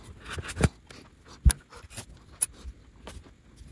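Thin steel solder-paste stencil being handled and lifted off a PCB, with scattered crackles and clicks and one sharp knock a little under halfway through; masking tape is pulled up near the end.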